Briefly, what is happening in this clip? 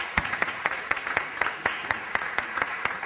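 Audience applause.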